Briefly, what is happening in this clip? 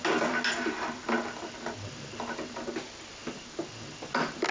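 Tennis racket string being pulled through the frame's holes in short swishes, mixed with sharp clicks and knocks from the stringing machine's clamp and turntable as the string is handled, clamped and tensioned.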